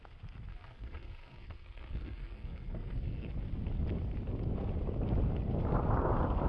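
Wind buffeting a moving camera's microphone, over the rumble and rattle of tyres rolling on a loose gravel track. The wind noise swells and grows much louder near the end.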